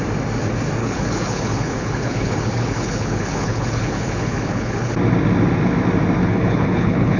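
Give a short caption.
Steady engine drone of fire apparatus running at a vehicle fire.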